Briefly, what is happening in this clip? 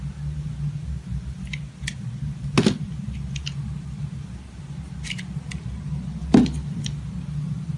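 Snap-off utility knife blade cutting through a bar of layered soap.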